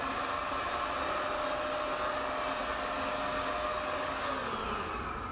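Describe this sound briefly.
Handheld electric paint spray gun running while spraying paint.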